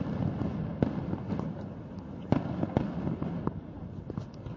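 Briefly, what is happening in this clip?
Fireworks display: aerial shells bursting in an irregular string of sharp bangs, some close together, over a steady background rush.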